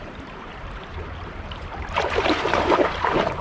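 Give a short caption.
Dogs wading and splashing through a shallow, stony stream.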